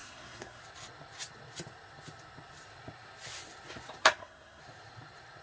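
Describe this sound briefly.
Kitchen handling noises.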